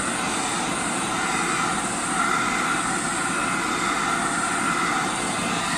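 Handheld hair dryer running steadily, blowing over wet acrylic pour paint to bring out the cells.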